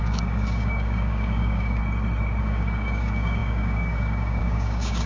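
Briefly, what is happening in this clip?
Hands squeezing and tearing a soapy foam kitchen sponge with a green scouring layer: wet crackles, short tearing clicks and a few longer rustling scrapes. A steady low hum and a faint high whine run underneath and are the loudest part.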